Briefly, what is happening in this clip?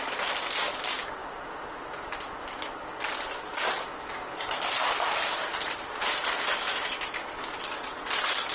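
Unboxing packaging and accessories being handled.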